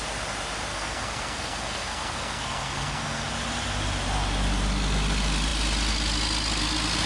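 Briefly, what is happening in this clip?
Vehicles driving through a flooded road, their tyres hissing and splashing through standing water.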